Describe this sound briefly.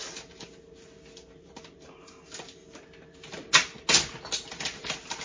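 Kitchen handling sounds.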